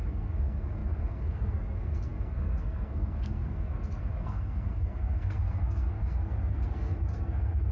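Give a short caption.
Rescue helicopter hovering over a ship, heard as a steady low rumble with a constant hum.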